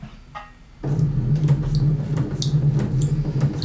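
Electric sewing machine starts up about a second in and runs steadily, its needle stitching through a sheet of paper, a steady hum with scattered sharp ticks.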